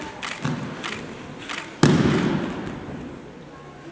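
A person being thrown and landing on the training mats with one loud thud about two seconds in, which rings on briefly in the hall. A few short, sharp sounds of the grappling come before it.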